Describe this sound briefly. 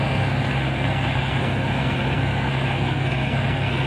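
Heavy diesel construction machinery running steadily at a constant speed.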